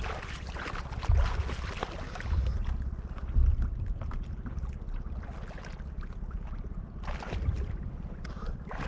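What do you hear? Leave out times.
Seawater sloshing and splashing close to the microphone.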